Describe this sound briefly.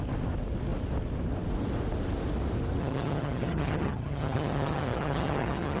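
Dirt bike engine running under way, mixed with heavy wind buffeting on a helmet-mounted microphone. Loud and steady, with a few brief dips.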